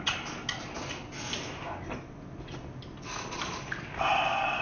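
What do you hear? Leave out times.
Close-up eating sounds: a plastic spoon clicking and scraping in a plastic tub of steamed egg, with many small mouth clicks and smacks from chewing.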